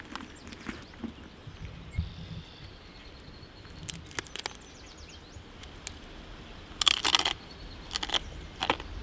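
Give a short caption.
Crisp roasted pork crackling cracking and crunching as it is broken apart by hand.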